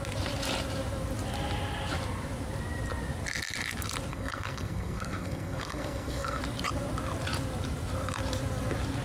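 A person biting into raw duck meat and chewing it: a quick run of loud crunchy bites about three and a half seconds in, then scattered wet chewing clicks. Before the bite, soft handling sounds as the meat is pulled apart with the fingers.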